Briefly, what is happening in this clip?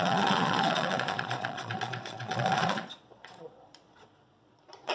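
Domestic sewing machine stitching a seam through two layers of fabric in stop-start runs: two short bursts.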